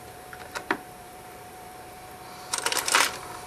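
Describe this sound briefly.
Small clicks and scraping as a tiny ladies' watch movement is handled in a watch movement holder.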